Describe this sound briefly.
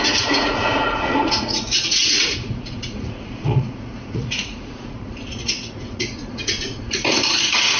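Metal parts clinking, knocking and scraping as a fan, wire fan guard and long mounting screws are handled against the aluminium finned body of an air-cooled diffusion pump. The clinks come off and on.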